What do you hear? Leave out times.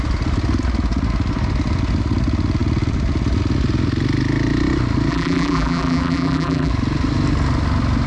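Enduro motorcycle engine running at low to moderate revs, its pitch rising and falling a little now and then.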